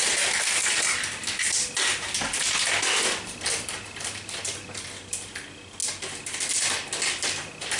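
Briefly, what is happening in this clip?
Crinkling and rustling of a small plastic packet of white snowflake slime add-ins being handled and opened, in irregular crackly bursts with short pauses.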